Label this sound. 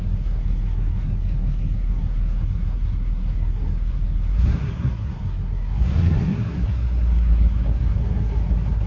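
car engine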